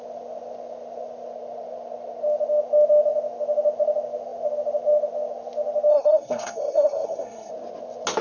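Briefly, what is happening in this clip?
Morse code (CW) from a Hendricks PFR-3 QRP transceiver: a single mid-pitched tone keyed on and off in dots and dashes over steady receiver hiss and a low hum.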